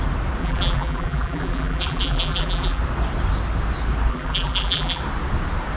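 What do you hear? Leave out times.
Hummingbird chip notes: short high chirps, some in quick runs of four or five, over a steady low outdoor rumble.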